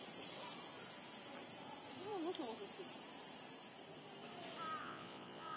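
Steady high-pitched drone of insects, with faint, distant human voices rising and falling in the background.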